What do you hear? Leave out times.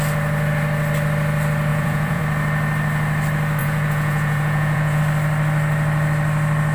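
A ship's engine running with a steady, unbroken low hum.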